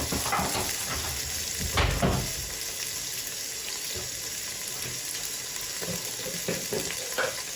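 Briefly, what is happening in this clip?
Oil sizzling steadily in a pressure cooker as whole spices, onion, garlic and poppy seeds fry in it. A few kitchen knocks and clatters cut in.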